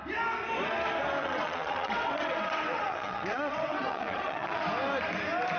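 Several people's voices talking and calling out in a large gym hall, overlapping, with scattered light thumps of a gymnast's hands striking the pommel horse during his routine.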